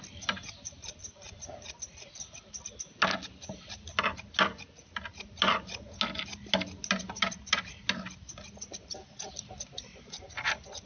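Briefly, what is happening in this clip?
Grooming scissors snipping through a Newfoundland's foot hair: a run of sharp clicks, coming quickly in places.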